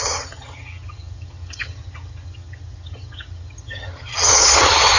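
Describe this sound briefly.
A person slurping cup ramen noodles off chopsticks.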